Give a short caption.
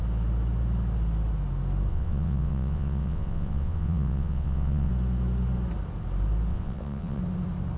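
Jeep engine running at low revs while crawling over a rocky trail, heard from on the vehicle: a steady low drone whose pitch rises and dips with the throttle.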